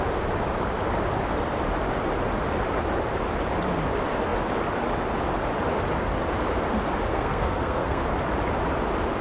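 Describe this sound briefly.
Shallow river water rushing steadily through a rocky riffle around a wading angler's legs.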